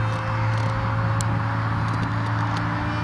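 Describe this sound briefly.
Distant whine of a FunJet's Turnigy 3648 1450kv brushless motor and 6x5.5 pusher prop on 6S as the RC jet flies overhead, over a steady low hum.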